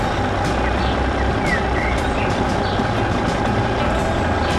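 Mini model tractor's motor running steadily, a continuous even rumble with a faint steady high tone.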